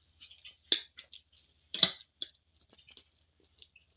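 A metal fork mashing bananas on a serving platter, its tines clicking and scraping against the plate, with two sharper clicks about one and two seconds in.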